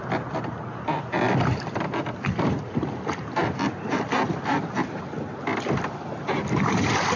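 Water slopping and slapping against the hull of a small mini pontoon boat as a person standing on its bow rocks it, mixed with knocks and clicks of shoes shifting on the hull; the loudest splash comes about seven seconds in.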